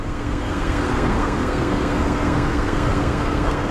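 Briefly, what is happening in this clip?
Aprilia RS 125's single-cylinder four-stroke engine running at a steady cruise, one constant engine note held without revving, under a steady rush of wind and road noise.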